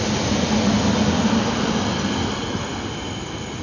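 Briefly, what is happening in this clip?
SEPTA Silverliner IV electric multiple-unit train running away down the line.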